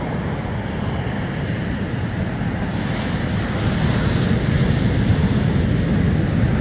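Ocean surf washing onto a sandy beach, a steady rush that grows louder about two and a half seconds in, with wind buffeting the microphone.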